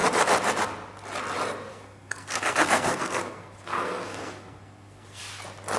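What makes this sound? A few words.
bread knife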